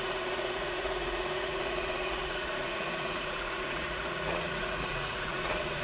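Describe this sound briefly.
Electric hand mixer running steadily at one speed, its beaters whisking eggs and sugar in a glass bowl, with a few faint clicks scattered through it.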